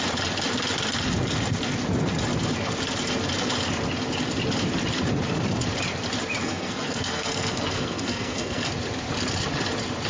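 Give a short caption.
Engine and road noise of a slow-moving open-sided vehicle, steady throughout.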